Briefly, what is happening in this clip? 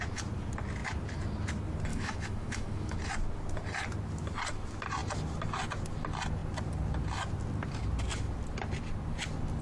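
Victorinox Forester Wood pocket-knife blade whittling a small piece of soft wood.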